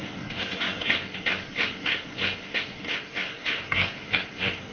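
Cinnamon stick scraped back and forth on a small flat metal hand grater, in short regular strokes, about three a second, starting about half a second in.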